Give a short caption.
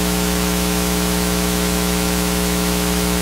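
Steady electrical mains hum with a layer of static hiss, unchanging throughout, from the open microphone and audio feed at an empty podium.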